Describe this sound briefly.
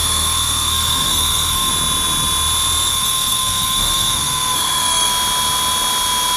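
Electric motor whine of a WLToys V912 RC helicopter in flight, recorded close up by a camera mounted on the model. It is a steady high whine whose pitch wavers slightly a few times as the throttle changes, over a low rumble.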